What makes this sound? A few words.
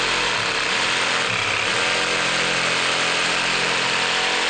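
power tool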